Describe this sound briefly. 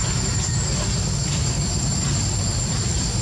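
Steady, high-pitched drone of forest insects holding one tone, over a low steady rumble.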